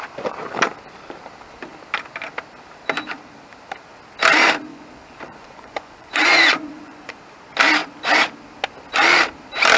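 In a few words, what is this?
lubricant spray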